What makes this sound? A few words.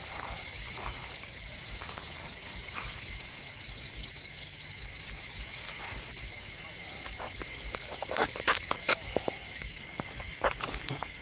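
crickets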